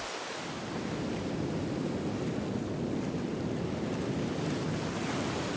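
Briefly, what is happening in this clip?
Ocean surf: a steady rush of waves, swelling brighter now and then as a wave washes in.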